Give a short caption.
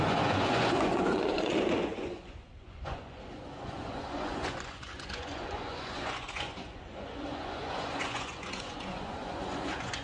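Plastic toy trucks rolling down a corrugated metal sheet, their wheels rattling and rumbling over the ridges.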